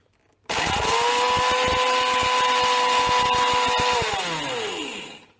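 Electric mixer grinder grinding roasted whole spices in its stainless steel jar. The motor starts abruptly about half a second in and runs with a loud, steady whine over the rattle of spices hitting the jar for about three and a half seconds, then is switched off and winds down with a falling whine.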